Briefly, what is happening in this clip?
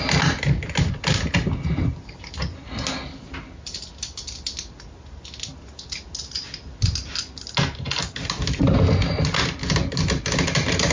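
Small clicks, taps and rattles of hand work inside an open 2011 MacBook Pro: a small screwdriver turning the fan screws and parts being handled.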